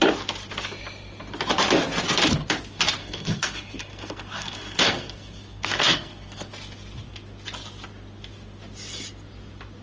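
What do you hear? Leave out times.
Cardboard box and its packaging being cut and handled: scattered knocks, taps and scrapes at irregular intervals, a few of them sharp.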